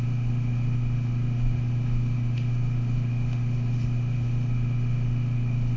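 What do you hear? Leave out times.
A steady low hum, with faint drips and splashes from a thin stream of tap water running into a bathroom sink, and a few soft clicks.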